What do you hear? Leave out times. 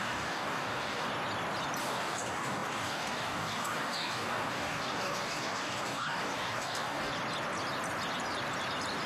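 Steady outdoor city background noise, an even hiss-like hum.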